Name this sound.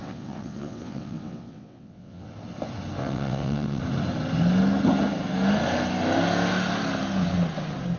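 SUV engine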